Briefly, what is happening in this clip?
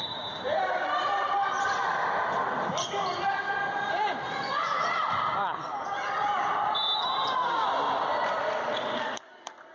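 A basketball dribbled on a hardwood gym floor.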